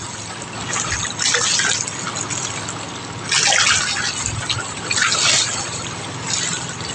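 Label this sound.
waves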